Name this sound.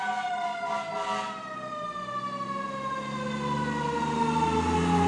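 fire engine siren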